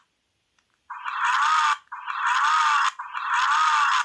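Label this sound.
mobile phone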